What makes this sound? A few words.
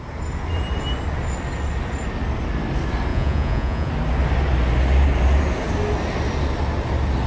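traffic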